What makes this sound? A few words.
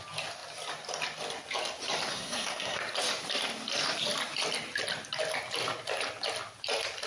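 dog lapping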